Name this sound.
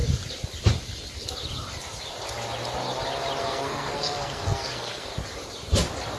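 animal call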